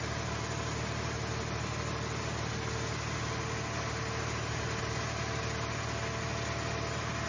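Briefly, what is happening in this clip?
Portable car shell scrap baler's hydraulic power unit running steadily with a continuous low hum.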